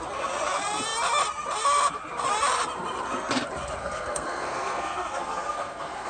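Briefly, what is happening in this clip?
A flock of white laying hens clucking continuously, their calls overlapping.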